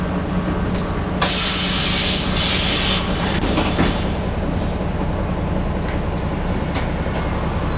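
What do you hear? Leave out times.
Cummins ISM inline-six diesel of a Neoplan AN440 transit bus, heard from inside the cabin: a steady, bassy drone while the bus drives.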